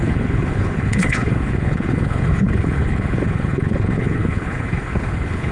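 Steady low rumble of an electric fan's airflow blowing over the microphone while it defrosts the freezer, with a couple of light clicks about half a second in and near the middle.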